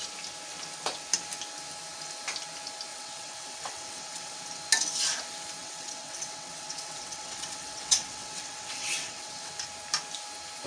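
Battered cauliflower pakoras deep-frying in hot oil in a wok, with a faint steady sizzle. Scattered sharp taps of a metal slotted spatula against the pan, the loudest about four and a half and seven and a half seconds in.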